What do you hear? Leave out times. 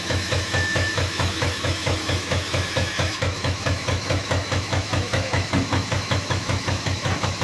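Large vertical band saw running with a fast, regular pulsing thump, its blade ripping lengthwise through a long wooden plank. A faint high whistle comes and goes over the machine.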